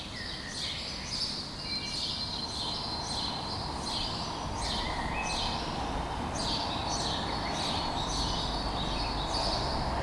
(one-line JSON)
{"title": "Berlin: Vermessungspunkt Friedel- / Pflügerstraße - Klangvermessung Kreuzkölln ::: 22.05.2011 ::: 05:25", "date": "2011-05-22 05:25:00", "latitude": "52.49", "longitude": "13.43", "altitude": "40", "timezone": "Europe/Berlin"}